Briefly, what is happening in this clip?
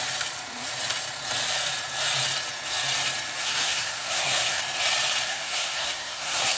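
KitchenAid stand mixer running its rotor slicer/shredder attachment, with carrots pushed against a fine shredding cone as it spins: a steady motor hum under a continuous rasping grate.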